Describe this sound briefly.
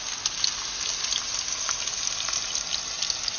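Sliced mushrooms frying in oil in a nonstick frying pan: a steady sizzle peppered with many small crackles.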